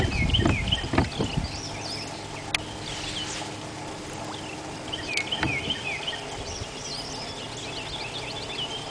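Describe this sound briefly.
Many small birds chirping in the dawn chorus.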